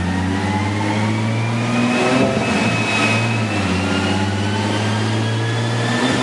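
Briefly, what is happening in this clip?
Nissan 370Z's 3.7-litre V6 running through an Underground Racing aftermarket exhaust on a dyno, pulled up through the revs under load.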